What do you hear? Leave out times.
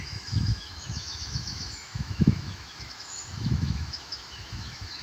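Several songbirds singing together: many short chirps and trills, with a few falling whistled notes, over a steady outdoor background.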